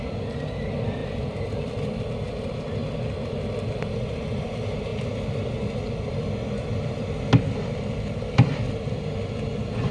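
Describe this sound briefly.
Steady rushing background noise.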